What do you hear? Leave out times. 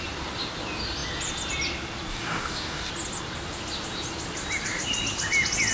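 Recorded forest ambience with birdsong played from a nature-sounds app: many short bird chirps and whistles over a faint steady hiss.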